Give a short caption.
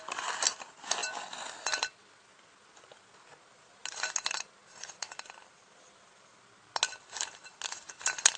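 Sticks of chalk tipped out of their box into a clay pot, clattering and clinking against the pot and each other in three bursts of sharp knocks with a light ringing.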